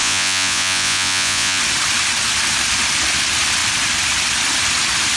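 Steady, even hiss with no distinct sounds standing out from it.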